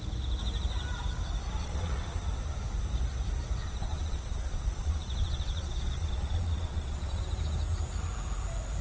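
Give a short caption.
Rural outdoor ambience: insects chirring in short, repeated pulsing phrases over a low, steady rumble.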